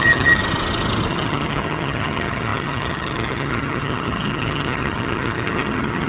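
Railway locomotive running with a steady low rumble and an even noisy hiss. A brief high double chirp comes about half a second in.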